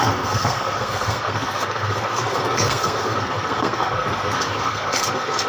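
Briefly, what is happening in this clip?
Cardboard box and the plastic bag around a mandoline slicer being handled during unpacking.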